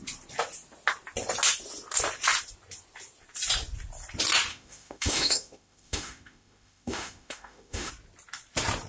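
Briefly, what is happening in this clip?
Footsteps on a gritty, debris-strewn concrete floor, irregular crunching and scuffing steps.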